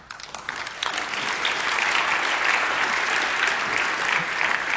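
Audience applauding, swelling over the first second or two and dying away near the end.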